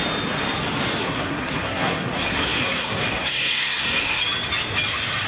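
Loaded double-stack intermodal well cars rolling past, a steady rumble of steel wheels on rail. About halfway through, high-pitched wheel squeal rises over the rumble for a couple of seconds.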